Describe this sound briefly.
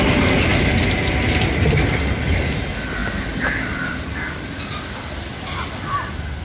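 Outdoor street ambience.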